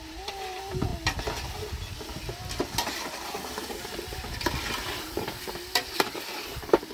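Meat and tomato sizzling as they fry in a steel pot on a gas burner, stirred with a metal spoon that clinks sharply against the pot several times.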